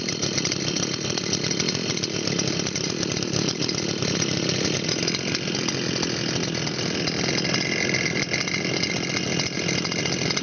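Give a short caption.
A small two-stroke engine, of the string-trimmer kind, running steadily without revving.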